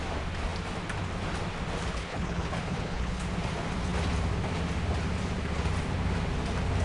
Beitou - rainy day
rainy day, Zoom H6 MS +Rode NT4, Binaural recordings
Beitou District, Taipei City, Taiwan, March 2014